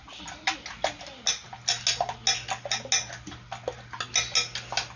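Metal utensil clinking against a ceramic bowl while beating eggs: a quick, irregular run of sharp clicks, about two or three a second.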